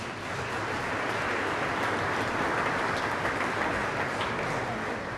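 Audience applauding, starting suddenly and holding steady, then dying away near the end.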